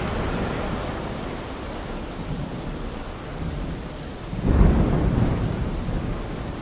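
Stormy-sea ambience recording: a steady rushing storm noise, with a sudden loud deep rumble about four and a half seconds in that dies away over a couple of seconds.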